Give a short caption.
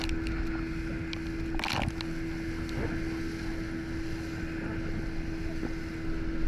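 Inflatable banana boat towed at speed over choppy sea: the towing speedboat's engine gives a steady hum under rushing water and wind.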